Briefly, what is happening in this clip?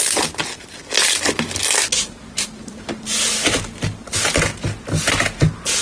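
Hands squishing, poking and pulling slime, giving sticky crackles and tearing sounds in quick, irregular bursts.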